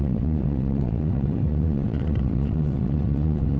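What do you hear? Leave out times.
Airbus A320 cabin noise on final approach, heard from a seat over the wing: a steady rumble of the engines and rushing air with a faint steady whine.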